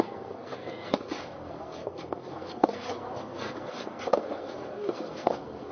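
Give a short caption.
Soft tennis rackets striking the soft rubber ball in a rally, a series of sharp pops, with voices calling out in the background.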